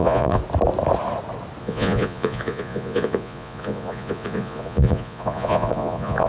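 Handling noise on the recording phone itself: a string of sharp clicks and knocks, then lighter rubbing and clicks and a low thump about five seconds in, as a charging cable is plugged into the phone.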